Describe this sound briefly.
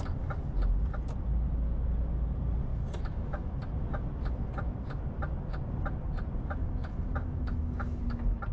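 Heavy truck cab on the move: low diesel engine and road rumble.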